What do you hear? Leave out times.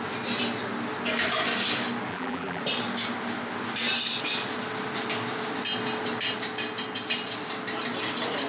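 Kitchen clatter: scattered sharp knocks and clinks of metal pans and utensils.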